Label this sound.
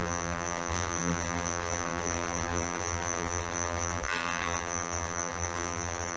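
insect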